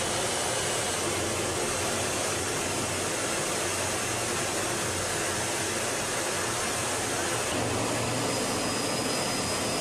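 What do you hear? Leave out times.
Jet aircraft engine noise.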